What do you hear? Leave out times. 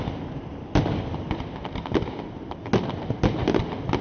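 Aerial fireworks display heard from close to the launch site.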